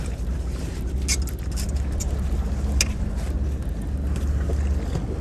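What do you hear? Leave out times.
Steady low rumble of wind on the microphone over choppy lake water lapping at a steel seawall.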